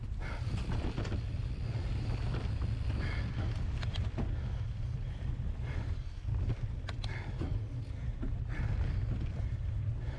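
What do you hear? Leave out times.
Wind buffeting the helmet- or bar-mounted action-camera microphone as a Giant Trance 3 full-suspension mountain bike rolls along dirt singletrack, with steady tyre noise on the trail and frequent scattered clicks and rattles from the bike over bumps.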